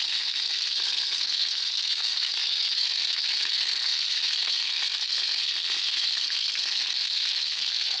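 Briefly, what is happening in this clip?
Whole marinated chicken frying in hot oil in a nonstick frying pan: a steady, dense sizzle with fine crackling.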